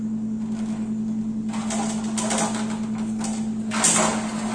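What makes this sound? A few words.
spatula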